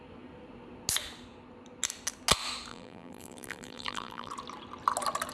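A drink can opened by its ring-pull: a sharp crack with a short hiss about a second in, then a few clicks and a second, louder crack with hiss at about two and a half seconds. From about three seconds there is steady crackling, and near the end the drink pours over ice into a glass.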